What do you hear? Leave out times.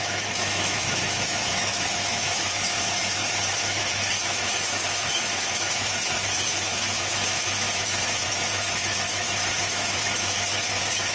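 Wood lathe running at a steady speed: a constant motor hum with several steady tones and an even mechanical noise, unchanging throughout.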